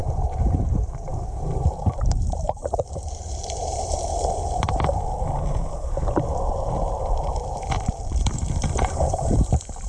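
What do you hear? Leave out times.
Wind and lapping water at the surface.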